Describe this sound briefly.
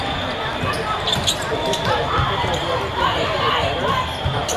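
Indoor volleyball being played in a big echoing hall: the ball is struck again and again with sharp slaps, over a steady din of players' and spectators' voices from the surrounding courts.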